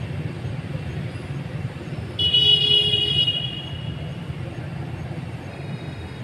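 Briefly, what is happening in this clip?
Steady low rumble of distant road traffic.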